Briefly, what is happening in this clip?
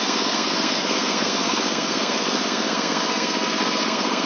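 Homemade sawmill table saw running, its large circular blade ripping lengthwise through a log with a loud, steady mechanical drone and the rasp of the cut.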